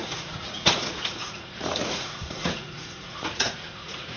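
Cardboard box flaps and a paper sheet being handled and pushed open: a few light knocks and scrapes with soft rustling between, over a steady low hum.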